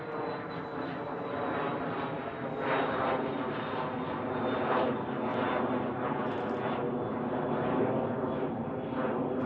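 Airbus A330-243's Rolls-Royce Trent 700 turbofan engines running at high thrust on the takeoff roll: loud, steady jet engine noise with a thin high whine on top, swelling and easing slightly every couple of seconds.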